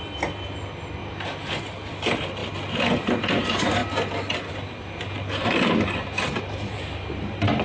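Kitchen things being handled: a run of small clicks and clatters, a louder thump about six seconds in and another knock near the end, over a steady low hum.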